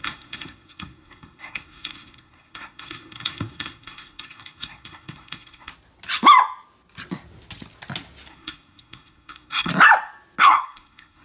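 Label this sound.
dog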